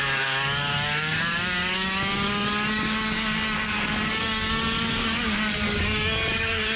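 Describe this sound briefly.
IAME X30 125cc two-stroke kart engine at racing speed through a lap, its pitch climbing steadily on the straights and dropping sharply off the throttle for corners several times.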